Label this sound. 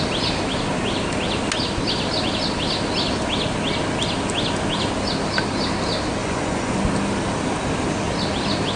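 chirping animal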